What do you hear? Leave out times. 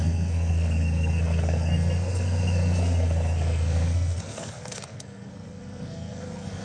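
Engine of a tracked armoured vehicle, a tank-chassis recovery vehicle, running under load as it moves, a heavy low drone.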